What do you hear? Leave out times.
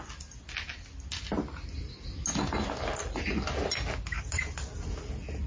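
Small clicks and clinks of long fingernails and a metal spatula against a small jar of dip powder as it is handled.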